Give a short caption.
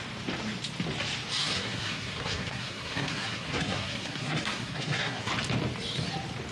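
Irregular knocks and thuds of actors moving about a stage, heard over a steady hiss.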